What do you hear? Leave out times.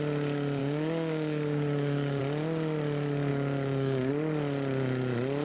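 Formula Offroad buggy's engine run at full throttle as the buggy skims across water.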